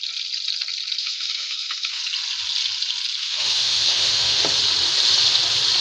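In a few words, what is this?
frying food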